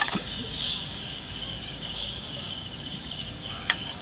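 A speargun fires with one sharp snap right at the start, over steady chirping of crickets and other night insects; a small click follows near the end.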